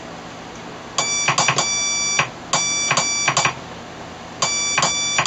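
Morse code side tone from a homemade CW keyer's small speaker, keyed by hand on a straight key: a steady high-pitched beep switched on and off in three groups of dots and dashes, starting about a second in. A click comes just after the start.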